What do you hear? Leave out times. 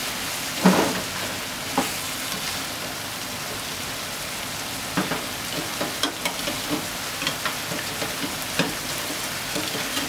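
Ground pork, onion and sliced eggplant sizzling steadily in a frying pan.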